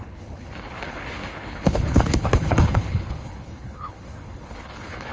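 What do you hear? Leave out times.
Aerial fireworks bursting.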